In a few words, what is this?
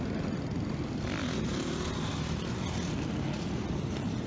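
dirt bike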